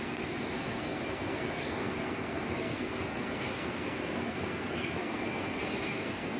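Steady low rumbling noise without breaks, with a few faint high chirps now and then.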